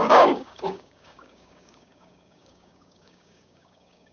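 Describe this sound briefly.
Chimpanzees screaming.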